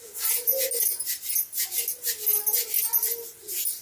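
Light clinking of glass bangles as hands move, many quick small clicks, with a faint wavering whine under it.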